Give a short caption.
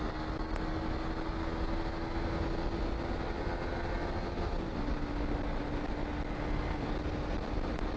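Motorcycle engine running while riding.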